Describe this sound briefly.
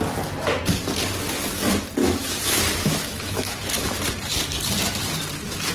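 Cellophane-wrapped firecracker boxes being handled and lifted out of a cardboard carton: plastic wrapping crinkling and rustling against cardboard.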